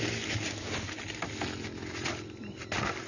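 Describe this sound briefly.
Leaves and twigs rustling and crinkling against the phone as it is pushed through pear tree branches, with irregular handling knocks and clicks.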